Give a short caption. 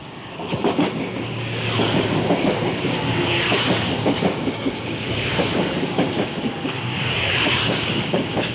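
Metro-North M3 electric multiple-unit train running through the station at speed without stopping.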